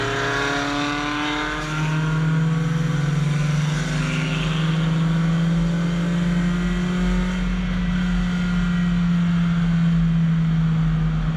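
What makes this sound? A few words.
car engine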